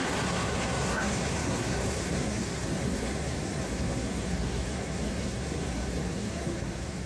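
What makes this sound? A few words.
weir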